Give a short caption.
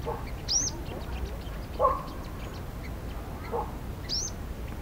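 A sunbird.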